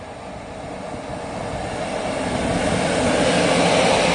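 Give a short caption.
Electric-hauled PKP Intercity passenger train passing at speed.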